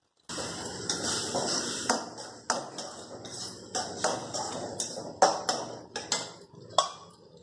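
Metal spoon stirring in a stainless steel kadai of masala gravy: repeated scrapes and sharp clinks against the pan over a steady hiss. It starts about half a second in and eases off near the end.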